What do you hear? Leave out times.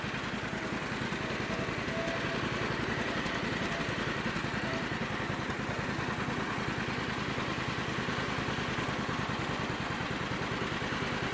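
John Deere Model B's two-cylinder engine running with an even, rapid pulse while the tractor drives in fourth gear.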